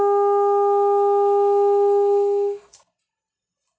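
Alto saxophone holding one long, steady note, the final note of a solo improvisation. It stops a little under three seconds in, followed by a brief click.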